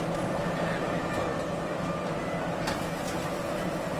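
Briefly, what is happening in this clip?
Steady mechanical hum over busy street-stall noise.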